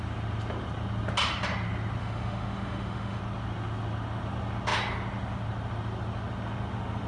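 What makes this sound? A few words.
barbell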